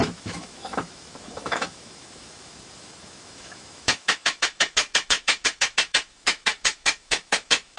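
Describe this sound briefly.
Hammer beating on a rusted Model T spring shackle to free a seized part, steel on steel.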